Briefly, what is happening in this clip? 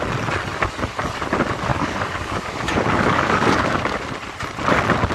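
Running noise of a moving train heard from inside the coach by the window: a dense rushing of wind and rail noise, full of small rattles and clicks.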